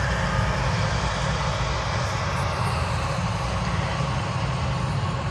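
Freight train passing with a steady low rumble, a mid-train diesel locomotive (DPU helper) going by among the intermodal cars, heard from inside a car.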